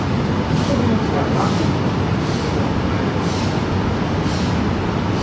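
Steady room noise, a low rumble with hiss, swelling softly about once a second, with faint voices underneath.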